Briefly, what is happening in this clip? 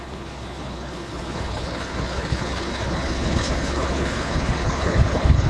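Car driving along a road, heard from inside the car: a steady low engine and road rumble that slowly grows louder.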